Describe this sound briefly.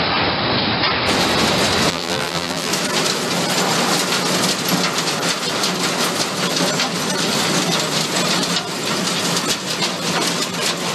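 Waste-recycling screening line running: a dense rattling clatter of small fragments of waste moving over a perforated 12 mm screen deck.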